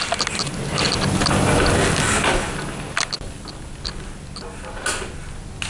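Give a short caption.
Handling noise from a handheld camera being moved about and covered: scattered knocks and clicks over a faint rustling.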